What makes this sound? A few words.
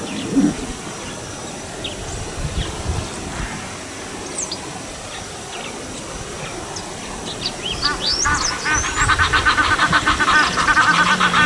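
bird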